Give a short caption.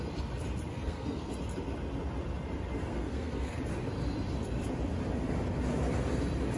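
Freight train's loaded flatcars rolling past close by: a steady rumble of steel wheels on rail, with scattered clicks as the wheels cross rail joints.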